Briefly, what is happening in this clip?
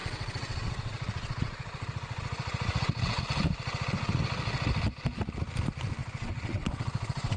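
BMW G 310 R's single-cylinder engine idling steadily.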